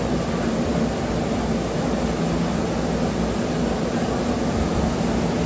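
Compact combined rice mill running steadily as it mills a batch of paddy rice: a loud, even mechanical hum with a low drone and a rushing noise over it.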